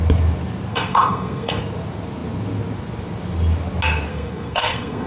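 A steel spoon clinking against a steel pot while scooping out thickened custard milk: about five sharp, short-ringing clinks in two groups, three about half a second in and two more near the end, with soft low knocks between.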